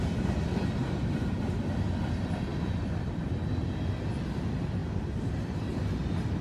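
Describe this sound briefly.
Freight cars of a long mixed freight train rolling past at steady speed.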